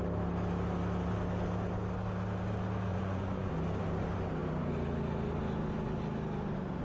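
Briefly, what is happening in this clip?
Gator-Tail 40 XD Pro surface-drive mud motor running under way, its engine note dipping and rising again several times.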